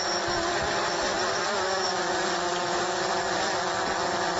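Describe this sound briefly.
Quadcopter drone (DJI Phantom 4) propellers buzzing, a multi-toned whine that wavers in pitch as the motors change speed.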